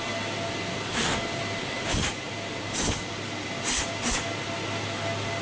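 Five short hissing puffs of air while an optical XFP transceiver module is being cleaned with alcohol and dried. The last two come close together. A steady equipment-fan hum runs underneath.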